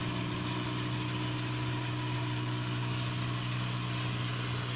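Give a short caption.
New Holland combine harvester running steadily while harvesting rice, a constant engine hum.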